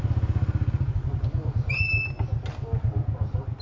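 Motorbike engine running with a fast, even low putter that loosens after about a second. A brief high whistle-like chirp comes about two seconds in.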